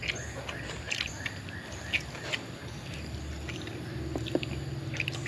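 A man eating grilled chicken and grilled catfish with his fingers: short wet clicks and smacks of chewing and biting. A steady low hum comes in about three and a half seconds in.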